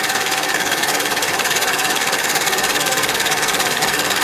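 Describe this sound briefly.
Old film projector running.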